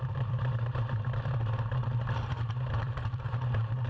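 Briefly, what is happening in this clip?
Iceboat runners sliding over lake ice at speed: a steady low rumble carried through the hull, with many small clatters from bumps in the ice.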